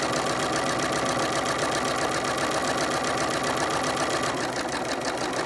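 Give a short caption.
Bernina 590 sewing machine running continuously, stitching dense free-motion embroidery, its speed easing off and picking up now and then.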